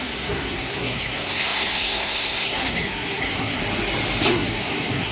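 Automated steel-tube handling machinery on a vacuum bottle production line running: a steady mechanical din with scattered clicks and clunks from the pneumatic manipulators. About one and a half seconds in, a burst of hiss lasts about a second, typical of compressed air venting from a pneumatic cylinder.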